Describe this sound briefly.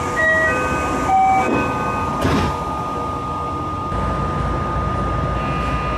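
Electric commuter train standing at a station: a short run of chime tones at stepping pitches.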